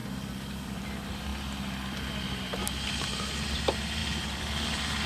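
Safari game-drive vehicle's engine idling with a steady low hum, with one short click about three and a half seconds in.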